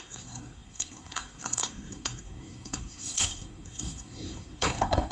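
Baseball cards in clear plastic sleeves being handled: scattered light rustles and clicks of plastic and card stock, with a sharper snap about three and a half seconds in and a cluster of them near the end.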